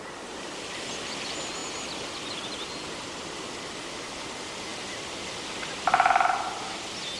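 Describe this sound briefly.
Countryside ambience: a steady hiss with small birds chirping now and then.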